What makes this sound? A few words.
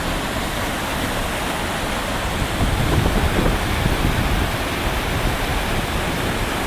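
waterfall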